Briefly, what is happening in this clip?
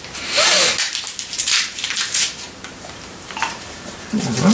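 Plastic candy bag and wrapped taffy candies crinkling and rustling as pieces are handled and a wrapper is pulled open by hand.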